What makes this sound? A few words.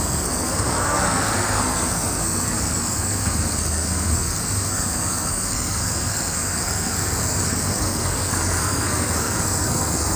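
ambient noise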